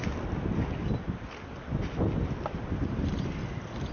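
Wind buffeting the microphone: a low rumble that rises and falls in gusts, with a couple of brief, sharper rustles a little past the middle.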